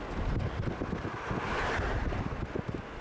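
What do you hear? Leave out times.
Wind buffeting the microphone in gusts.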